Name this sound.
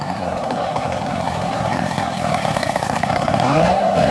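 chainsaw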